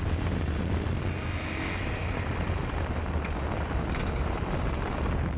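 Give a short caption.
Wind buffeting a camera mounted low on a moving motorcycle, with a heavy steady rumble and road and tyre noise from riding on asphalt.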